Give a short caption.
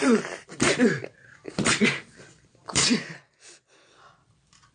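A person's wordless voice.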